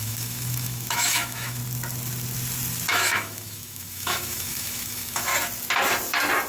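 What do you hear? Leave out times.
Two metal spatulas scraping and clacking on a hot flat-top griddle as fried rice is chopped and tossed, with irregular sharp strikes over a steady sizzle.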